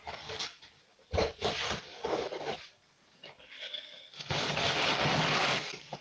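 Packing peanuts rustling as they are handled and gathered in a cardboard box: a few short bursts, then a longer spell of rustling in the second half.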